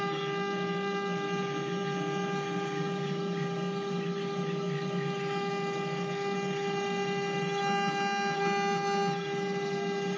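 Small CNC engraving machine's spindle motor running with a steady whine as its fine bit carves a relief into a wooden board.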